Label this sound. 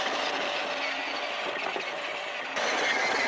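RC excavator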